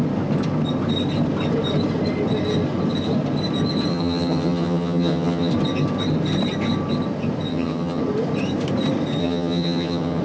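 Tracked excavator travelling over a rocky road to pack it down, heard from inside the cab. The diesel engine runs steadily under the clank of the steel track chains, with a high squeal from the tracks that comes and goes over and over.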